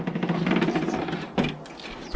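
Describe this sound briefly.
Plastic foldaway basin knocking and scraping against its vanity unit as it is worked loose and pulled out.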